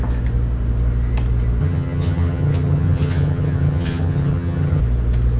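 Trading cards being handled: short, crisp flicks and swishes as cards are slid and flipped off a stack, scattered irregularly. Underneath is a steady low hum.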